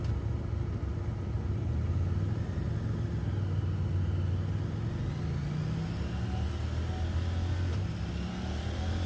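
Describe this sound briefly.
KTM 890 Duke's parallel-twin engine running hard on a chassis dyno for a baseline power pull, with the rear wheel driving the dyno drum. The bike is stock apart from a slip-on exhaust, with its catalytic converter still in place.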